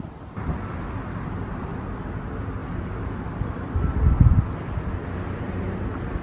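Outdoor park ambience: a steady background hiss with birds chirping in short high runs, and a brief low rumble about four seconds in.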